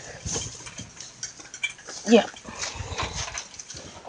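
A single short call from a pet, pitched with harmonics, about halfway through. Faint clicks and rustling around it.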